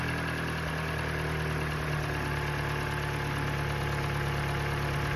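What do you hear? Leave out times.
Mini Cooper four-cylinder Valvetronic petrol engine idling rough on three cylinders: the intake valve on cylinder four is not opening, so that cylinder gets fuel but no air and misfires.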